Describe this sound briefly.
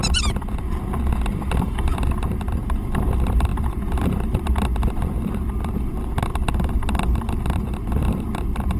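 Steady low rumble of a loaded touring bicycle rolling on a paved road: tyre noise and frame vibration picked up by a camera in a closed case mounted on the bike.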